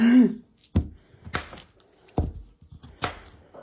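A short laugh, then four separate knocks, each roughly a second apart: two dull thuds and two sharper clicks, from things being set down or struck while a zucchini is handled for cutting.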